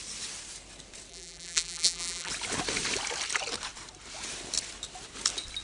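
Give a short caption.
Fishing keepnet being lifted out of the water by its hoops.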